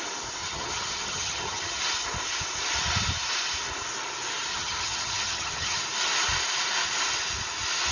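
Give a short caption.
Cutting torch burning through steel.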